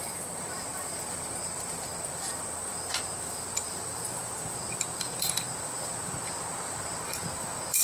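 Steady high-pitched insect drone, with a few faint clicks from the steel crank puller and wrench being handled, and a louder metallic clink at the very end.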